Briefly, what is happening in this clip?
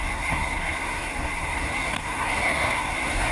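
Yamaha WR450F single-cylinder four-stroke dirt bike engine revving up and down as it is ridden hard off-road, with scattered sharp knocks from rough terrain.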